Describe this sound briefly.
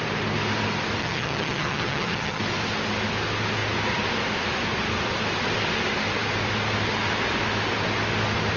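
Steady open-air background noise, an even hiss with a low hum underneath and no distinct events.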